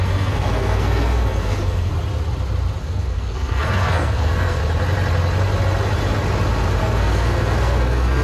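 Road traffic: motor vehicles running with a steady low rumble, and a short burst of noise about three and a half seconds in.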